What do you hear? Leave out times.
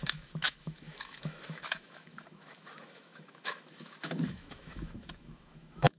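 Single rifle shots from M4 carbines, each a sharp crack.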